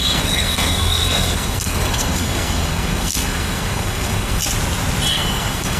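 Soft handling sounds of a water-softened papad being folded on a steel plate, with a few light clicks, over a steady low background rumble.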